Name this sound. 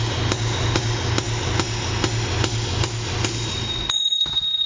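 hammer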